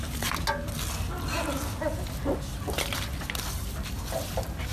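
Wet mud being squeezed by hand and dropped into a metal basin, with a few sharp clicks, the strongest about half a second in, and soft clucking of chickens.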